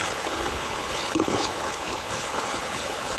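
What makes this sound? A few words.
stone slabs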